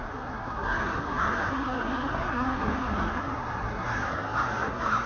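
Crows cawing, a series of short harsh calls starting about half a second in and repeating several times, over a steady background hiss.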